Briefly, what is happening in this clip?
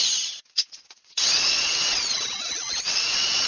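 Benchtop thickness planer running and cutting a glued-up board.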